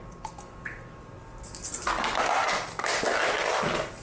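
Plastic being handled on a tabletop: a click at the start, then about two seconds of rustling and crinkling from a clear plastic case and plastic packets, beginning about two seconds in.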